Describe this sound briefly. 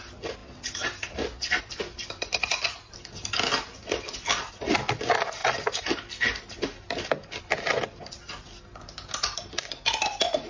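Hard ice being bitten and crunched, close up: a dense, continuous run of sharp cracks and crunches, with chunks of ice clinking together as they are handled.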